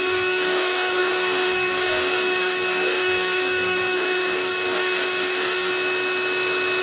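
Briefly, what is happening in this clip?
CNC flat coil winder running, its stepper motors giving a steady whine over a mechanical hiss while it winds a flat spiral coil of super fine enameled copper wire.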